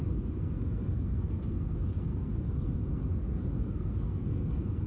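Steady low rumble of an Airbus A320-200's engines and airflow heard inside the passenger cabin during the descent on approach.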